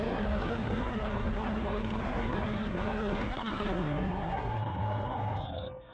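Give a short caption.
3DR Solo quadcopter's motors and propellers buzzing loudly and steadily, picked up by the camera on the drone itself.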